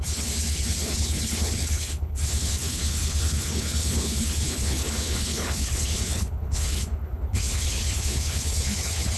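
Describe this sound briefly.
Spray gun hissing as it sprays rubberized anti-rust underbody coating, in long steady bursts.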